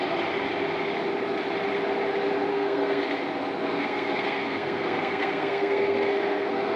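Electric floor grinding-and-polishing machine running on a terrazzo floor: a steady motor hum over the constant grinding drone of the disc on the stone.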